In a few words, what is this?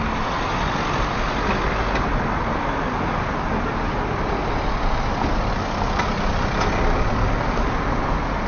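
traffic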